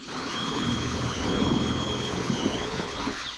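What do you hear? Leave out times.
Cordless drill driving a sheet metal screw into car-body sheet metal.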